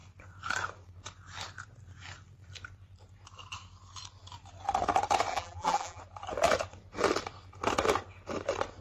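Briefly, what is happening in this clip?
Close-up crunching and chewing of hard Black Halls lozenges in the mouth.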